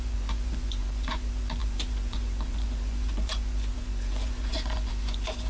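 Scattered light plastic clicks and taps as a clear plastic part of a Dyson V7 vacuum is pressed and worked into place by hand, with two sharper clicks near the end, over a steady low hum.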